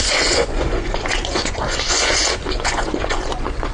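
Close-miked eating: crunchy bites into crisp fried food and chewing, with two louder crunching spells, one at the start and one about two seconds in, between sharper clicks.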